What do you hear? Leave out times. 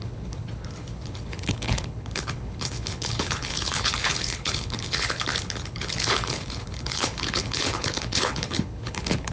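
Topps Chrome trading card pack wrapper being torn open and crinkled.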